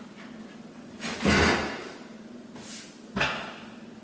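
Two brief knocks of handling noise, one about one and a half seconds in and a sharper one about three and a half seconds in, with a faint sound just before the second.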